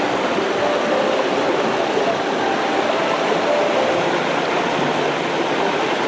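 Steady rushing of a small mountain stream cascading over rock steps in a low waterfall, close by.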